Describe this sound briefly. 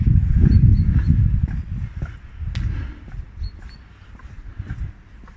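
Outdoor street sound with irregular low thumps and rumbles of wind and handling on the microphone.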